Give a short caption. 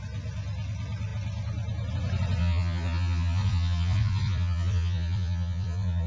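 1980 Ford F-150's 351M V8 engine running as the truck pulls away slowly.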